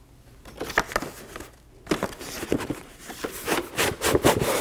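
Long cardboard box of a replacement air cleaner filter being opened by hand: irregular scrapes, taps and crinkles of cardboard and packaging as the end is worked open and the filter slid out, busier in the second half.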